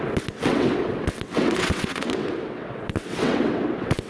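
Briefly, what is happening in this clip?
Lesli 'Pulp Fiction' firework battery firing shot after shot: hissing launches and crackling star bursts overlap.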